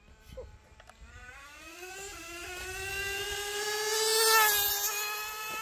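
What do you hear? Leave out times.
Traxxas 4-Tec nitro RC car's small glow-fuel engine at full throttle on a speed run, a rising whine as it accelerates toward the listener.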